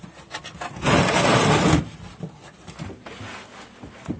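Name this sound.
hand tools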